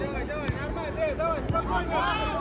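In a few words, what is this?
crowd voices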